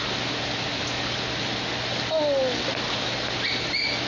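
Backyard outdoor ambience: a steady hiss, a short falling call a little past halfway, and a few short high bird chirps near the end.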